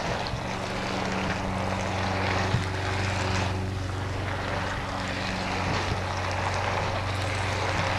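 Noodles and vegetables being stir-fried in a Breville Hot Wok electric wok: sizzling, with the rustle and scrape of plastic spatulas tossing them. A steady low hum runs underneath and stops near the end.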